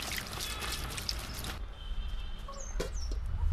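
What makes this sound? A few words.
water splashing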